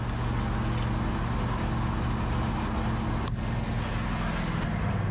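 John Deere riding mower engine running steadily at idle, with a single sharp click about three seconds in.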